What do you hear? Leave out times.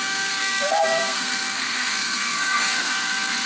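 Small electric gear motors of an Arduino-driven toy robot whirring steadily as it drives itself around.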